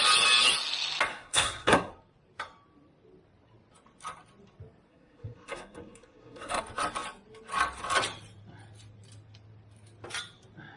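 An angle grinder with a cutting disc cutting through a steel exhaust clamp stops about a second in. Then come sharp metal clanks and clatter as the cut clamp is worked off the exhaust pipe, two strong knocks at first and a flurry of them later.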